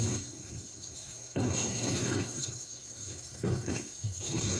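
A spatula stirs roasted almonds in melting sugar in a stainless steel saucepan, scraping and knocking against the pan in separate strokes a second or two apart. The sugar is melting into caramel around the nuts, the stage when a praline mixture comes back together.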